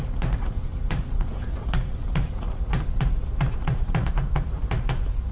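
Chalk clicking and tapping on a blackboard as a line of text is written: a quick, irregular run of sharp clicks, about three a second.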